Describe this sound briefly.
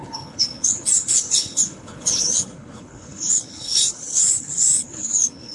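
Infant long-tailed macaque screaming in distress as it is pulled between two adults.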